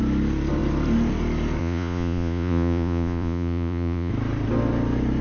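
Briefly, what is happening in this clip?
CFMoto ATV engine idling with an even pulsing beat.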